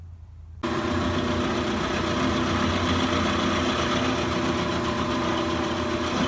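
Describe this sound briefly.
Milling machine running a roughing end mill through a block of metal bar stock: a loud, steady machining noise with several steady tones.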